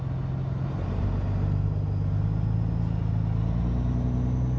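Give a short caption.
Straight-piped Caterpillar diesel of a Peterbilt semi running as the truck pulls forward.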